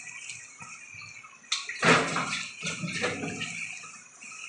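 Metal spatula stirring wet shrimp paste into garlic and oil in a metal wok: soft wet scraping and squelching, louder from just under two seconds in for about a second and a half.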